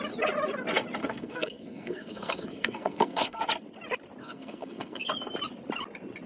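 Irregular clicks and knocks of pine parts being handled and fitted together, loudest in a cluster in the middle, with a short high squeak about five seconds in.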